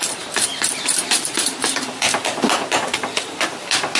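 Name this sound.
sculpting tool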